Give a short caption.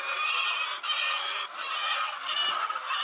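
A large flock of chickens clucking and calling without pause, many birds overlapping at once.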